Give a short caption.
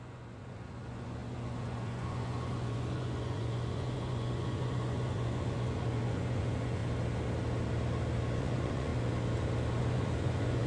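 Cessna light aircraft's piston engine and propeller droning steadily, heard from inside the cabin in flight.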